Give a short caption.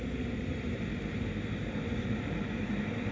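Steady road and wind noise of a 2017 Audi Q7 driving.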